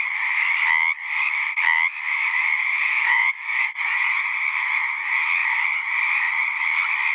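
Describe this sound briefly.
Chorus of Pacific tree frogs: many males giving their mating calls at once, overlapping into a loud, continuous pulsing din.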